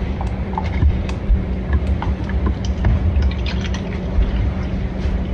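Light scattered clicks and taps of a plastic water bottle and cup being handled, with one sharper knock about two and a half seconds in, over a faint steady hum.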